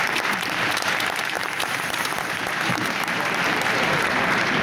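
Large arena crowd applauding a won point in a table tennis match: a dense, steady patter of many hands clapping.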